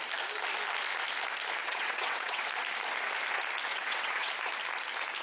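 Audience applauding, a dense, steady clapping from many hands.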